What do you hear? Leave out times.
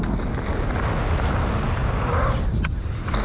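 Wind rush and rolling rumble on a mountain bike rider's action camera as the bike is ridden at speed.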